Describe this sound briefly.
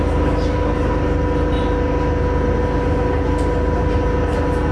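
Aerial cable car running, a steady low rumble with a constant mechanical hum, and a few faint clicks.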